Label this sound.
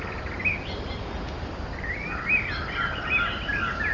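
birds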